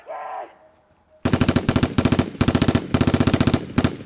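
Rapid machine-gun fire in about four quick bursts, starting about one and a half seconds in and stopping just before the end, after a brief spoken line at the start.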